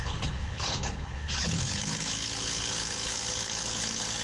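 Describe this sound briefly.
Cordless driver driving a long screw through a steel Z-clip into the wall.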